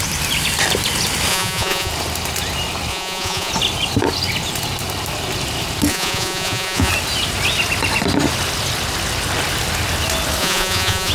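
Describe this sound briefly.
Stir-frying in a metal wok: carrots, onion, minced pork and canned fish sizzle steadily while a metal spatula scrapes and clicks against the pan.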